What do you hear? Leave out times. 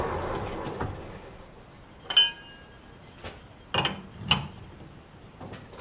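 Metal lathe with a four-jaw chuck spinning down after being switched off.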